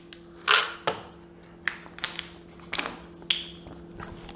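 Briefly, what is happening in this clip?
Scattered clicks and short rustles of a plastic capsule bottle of Arginine Pro and its capsules being handled at the counter, over a faint steady hum.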